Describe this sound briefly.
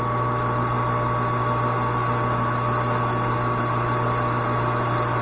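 Metal lathe running steadily while a grooving tool cuts a slot, a constant high whine over a low hum.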